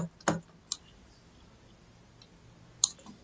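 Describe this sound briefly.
Scattered sharp clicks of a computer mouse, at irregular intervals and some in quick pairs, over a quiet background.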